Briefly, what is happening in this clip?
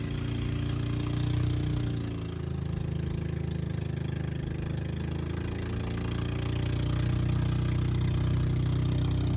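Small boat's engine running steadily under way, its pitch wavering slightly now and then.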